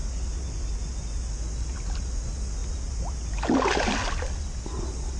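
Cicadas singing in a steady high chorus. About three and a half seconds in, a hooked trout splashes once at the surface.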